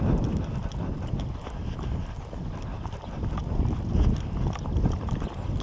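Footsteps walking briskly along a snowy, slippery path, an uneven run of soft steps.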